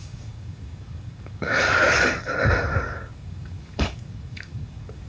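A man's heavy, shaky breath, one loud drawn breath about one and a half seconds in lasting over a second, as he is overcome with emotion, then a short click.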